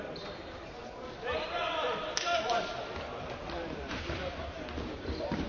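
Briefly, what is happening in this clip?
Players' footsteps thudding on a wooden sports-hall floor during indoor ultimate frisbee play, ringing in the large hall.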